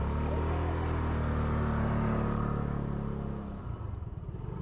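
Motor scooter engine pulling away, its steady drone starting abruptly and dying away after about three and a half seconds.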